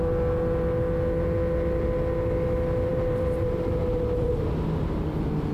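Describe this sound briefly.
Motorcycle engine running steadily at high revs under heavy wind rush while riding.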